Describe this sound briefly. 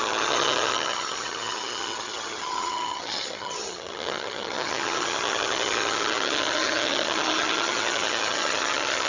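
Simulated truck diesel engine sound played by an ESP32 RC sound controller through a small loudspeaker, its pitch rising and falling as the truck speeds up and slows, with the smooth shifts of a software-simulated Allison automatic transmission with torque converter.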